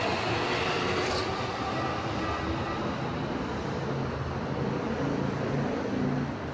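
Red Keikyu Main Line electric train running past over the level crossing and moving off, with wheel and motor noise. The higher tones die away about a second in, leaving a lower rumble that eases near the end.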